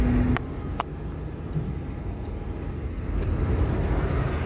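Car cabin noise while driving: a steady low rumble of engine and tyres on the road. Two sharp clicks come about half a second and a second in.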